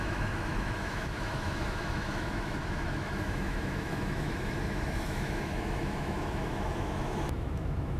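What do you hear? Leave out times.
Steady road noise inside a moving car: a low rumble of tyres and engine.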